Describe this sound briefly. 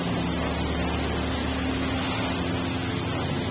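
Car wash machinery running: a steady mechanical hum under a loud, even hiss.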